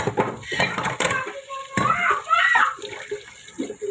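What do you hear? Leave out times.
Used dishes and cutlery clattering against each other as they are handled at a kitchen sink.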